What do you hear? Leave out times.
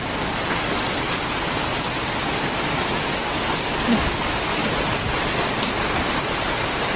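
Steady rain falling on a garden and wet paving, with occasional drops ticking.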